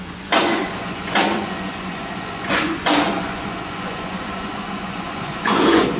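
Sharp metallic clanks, about four in all, from the chain-hung steel rack of red-hot dozer blade cutting edges as it is lowered toward the quench tank, each ringing briefly, over a steady low hum.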